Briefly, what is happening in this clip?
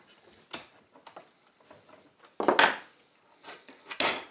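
Hammer striking wooden wedges driven into the seam between oak table-top boards, forcing a loose glued and doweled joint open.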